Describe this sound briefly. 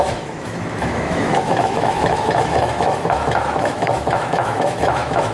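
An onion being grated on a metal hand grater: quick, rhythmic rasping strokes that stop briefly a few times.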